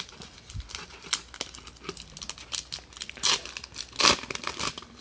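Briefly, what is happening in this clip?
Foil wrapper of a 1994 Pacific Crown Triple Folder football card pack crinkling and tearing as it is opened and the cards are pulled out. It is a run of irregular crackles.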